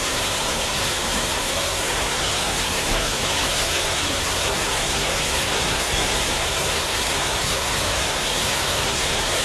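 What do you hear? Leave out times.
Steady rush of a river spilling over a small weir and running over rocks.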